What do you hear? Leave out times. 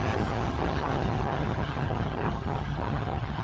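Steady rushing noise of a moving vehicle, with wind buffeting the microphone and irregular swells in level.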